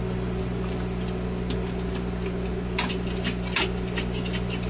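Electrohome 652 suitcase record player running a record at 16 rpm: a steady low hum with faint scattered ticks, and two sharper clicks about three and four seconds in, the second the loudest.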